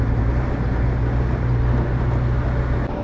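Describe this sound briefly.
Steady running noise of a vehicle in motion: a low hum under an even rushing noise.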